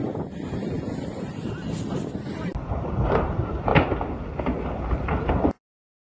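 Wind buffeting a phone microphone outdoors, with indistinct voices and a few sharp knocks in the second half; the sound cuts off shortly before the end.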